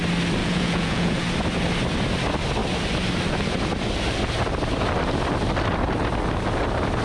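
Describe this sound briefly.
Motorboat under way at speed: a steady engine hum under water rushing and spraying along the hull, with heavy wind buffeting the microphone.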